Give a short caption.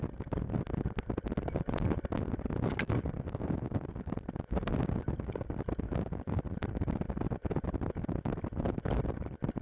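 Rough, steady rumble of a vehicle rolling over a bumpy dirt trail, with wind on the microphone and many small rattles and knocks throughout.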